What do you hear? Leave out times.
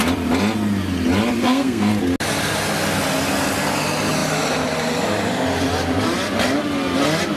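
Several stripped-out small hatchback race cars' engines revving hard, their pitch rising and falling as they race and slide on a muddy track.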